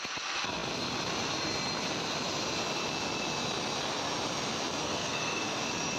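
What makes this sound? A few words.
angle grinder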